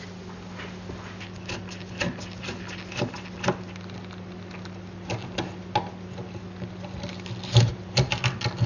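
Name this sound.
spray can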